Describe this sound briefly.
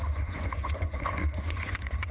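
Water rushing and splashing against a small sailing catamaran's hull at speed, with spray striking the camera and a steady deep wind rumble on the microphone.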